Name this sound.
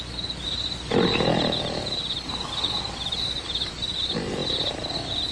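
cricket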